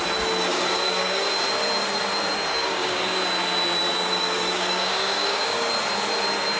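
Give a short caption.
Bissell CleanView Swivel Pet upright vacuum running steadily on carpet.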